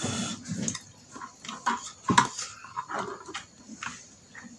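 Close-up eating sounds of a man eating bakso meatball soup: irregular chewing and wet mouth noises, with a sharp, loud click about two seconds in.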